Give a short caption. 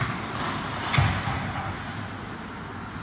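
Ice hockey play: about half a dozen sharp knocks and thuds from sticks, puck and boards.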